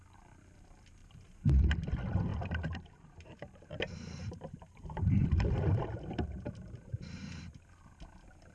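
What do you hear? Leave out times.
A diver breathing underwater through a regulator.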